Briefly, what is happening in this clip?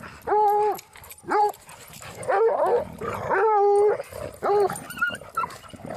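A dog barking and baying over and over during rough play.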